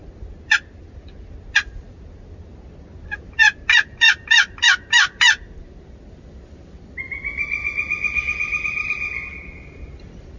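Turkey calls: two single sharp clucks about a second apart, then a quick run of about seven evenly spaced yelps, then a drawn-out steady call lasting a couple of seconds.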